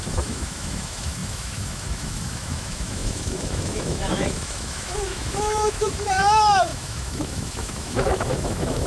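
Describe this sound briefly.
Water from a fountain's jets splashing into its stone basin, a steady hiss of falling water, with wind rumbling on the microphone.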